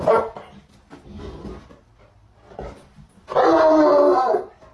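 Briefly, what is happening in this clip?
A hound barking in drawn-out calls during rough play.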